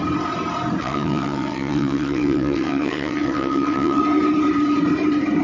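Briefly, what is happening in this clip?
Speedboat engine running steadily under way, driving a reworked Solas size-12 propeller, with water and hull noise beneath.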